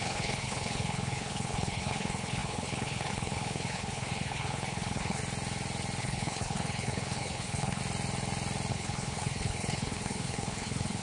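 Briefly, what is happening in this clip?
A motor-driven water pump running at a steady speed with an even, unchanging hum.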